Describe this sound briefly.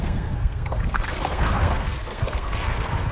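Shallow seawater sloshing and lapping around people wading waist-deep.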